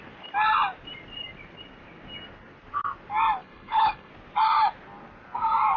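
Ducks quacking: about six short calls, spaced roughly a second apart, with a faint high chirping between the first calls.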